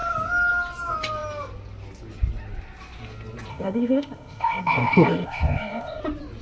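A rooster crowing once, one long call of about two seconds near the start. A louder burst of shorter, broken sounds follows about four and a half seconds in.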